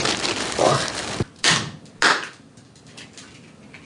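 Plastic wrapping crinkling. Then two sharp, loud cracks about half a second apart as walnut shells are cracked open, followed by faint small clicks of shell pieces being picked apart.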